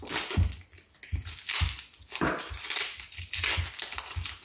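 Dry, papery outer layers of a brown onion crackling and tearing as they are peeled off with a knife, in a quick irregular series of crisp crackles, with a few dull knocks against a wooden board.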